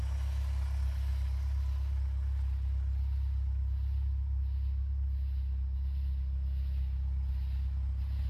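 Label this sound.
car engine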